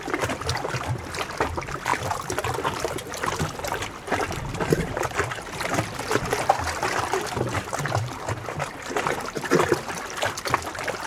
Patmos, Liginou, Griechenland - Meeresstrand, Felsen 02